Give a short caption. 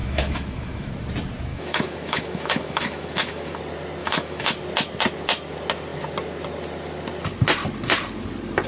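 Eggs being beaten with a wooden spoon in a glass mug, the spoon clinking against the glass in quick runs.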